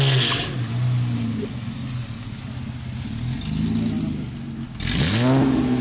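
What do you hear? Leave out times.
BMW E30's engine revving up and down again and again as the rear tyres spin and squeal through donuts and burnouts.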